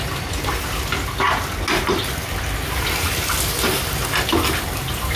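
Food sizzling in a frying pan, with a scatter of short, light clicks and taps of a utensil against the pan.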